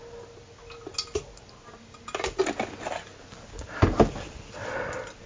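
Kitchenware clinks and knocks against a slow cooker's ceramic crock as pasta sauce is added from a plastic jar, with one louder knock about four seconds in.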